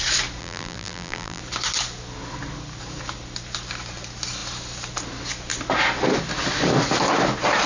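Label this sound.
card sleeve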